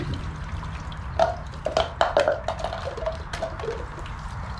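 Water splashing and dripping into a plastic water-play table as it is poured from small cups and funnels, with irregular plops and plastic toys knocking, busiest about a third of the way in.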